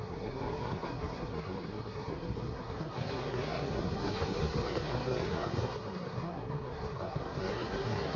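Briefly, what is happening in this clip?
Airflow of a hang glider in flight rushing over a glider-mounted camera's microphone.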